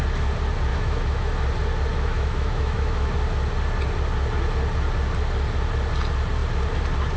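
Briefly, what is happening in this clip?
Heavy truck engine idling steadily close by, a loud, even low drone with a fast regular pulse.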